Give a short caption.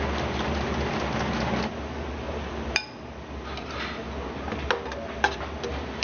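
Ramen-shop kitchen clatter: bowls and utensils clink and knock against each other and the steel counter a dozen or so times over a steady background of kitchen noise.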